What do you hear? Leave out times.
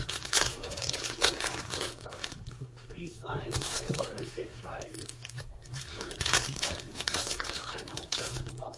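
Trading-card pack wrapper crinkling and tearing in many short bursts as it is pulled open by hand and the cards are handled, with a voice talking underneath.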